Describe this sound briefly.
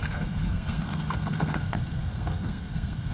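A low, steady vehicle-engine hum runs underneath a few short, light clicks as the plastic tag-light lens and its bulb are handled and pressed into the housing.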